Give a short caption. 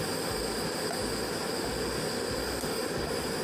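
Coffee beans cracking inside a ceramic hand roaster.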